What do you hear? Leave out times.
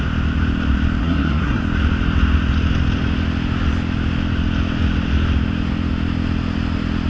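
A motor or engine drone running steadily over a constant hiss.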